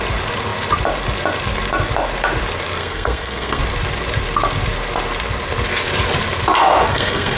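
A wooden spoon knocking and scraping against a steel bowl and the rim of a stainless-steel pot as tomato paste is added, over a steady low sizzle of the frying pilau base. About six and a half seconds in, a louder rush of stirring and sizzling as the paste is worked into the pot.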